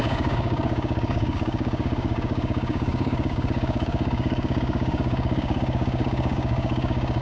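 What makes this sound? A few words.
dirt bike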